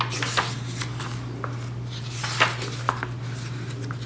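Pages of a thin paper traveler's notebook insert being turned and smoothed by hand: a scattered series of soft paper flicks and swishes, over a steady low hum.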